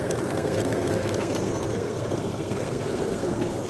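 Chicken lollipops deep-frying in mustard oil: a steady bubbling sizzle with small crackles.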